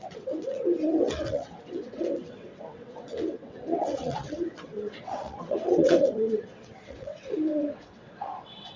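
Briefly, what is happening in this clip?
Domestic pigeons cooing over and over, several birds' low, throaty coos overlapping with only short gaps.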